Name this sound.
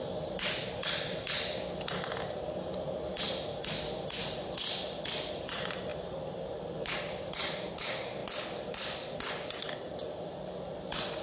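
hammer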